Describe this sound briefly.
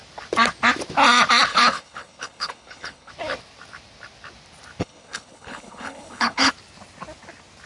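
Domestic ducks quacking.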